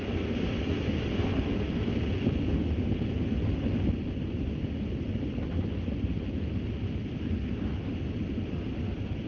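Soyuz-FG rocket's engines in ascent, heard from the ground as a steady low rumble, a little louder about two to three seconds in.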